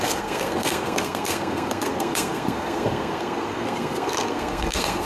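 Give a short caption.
Scissors snipping through a brown paper mailer envelope, with a string of short crisp clicks.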